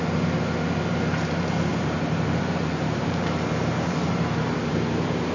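Steady low hum of room air conditioning running, with a faint click near the end.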